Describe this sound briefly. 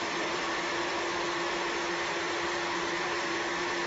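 Countertop blender puréeing cooked potato and spinach soup. First come a few clicks and knocks as the jar is set on the base.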